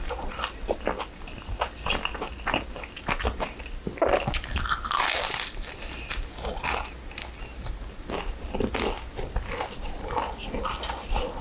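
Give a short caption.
Close-miked eating of fried churros: crisp crunching bites and chewing, a steady stream of irregular small crackles.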